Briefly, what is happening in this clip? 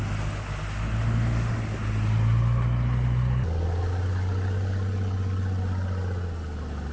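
Off-road SUV engine, a Mitsubishi Pajero, labouring through deep mud ruts, its revs rising and falling as it comes closer.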